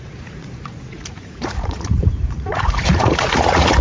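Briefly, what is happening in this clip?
Water splashing and sloshing in a plastic tub of bathwater as a baby monkey thrashes about in it, in repeated bursts.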